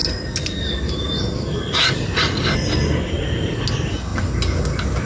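A few light clicks and knocks from a Clarks hydraulic disc brake lever being handled and positioned on a bicycle handlebar, the two loudest a little over one and a half seconds in, under half a second apart, over faint background noise.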